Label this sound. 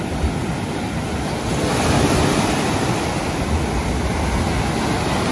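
ocean waves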